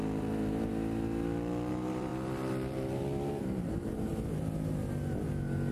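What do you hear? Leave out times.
Ducati 821 Hypermotard SP's L-twin engine through a Termignoni exhaust, heard from on the bike, repeatedly climbing and falling in pitch as the rider accelerates and backs off through the bends, with several quick gear changes. Steady wind rush underneath.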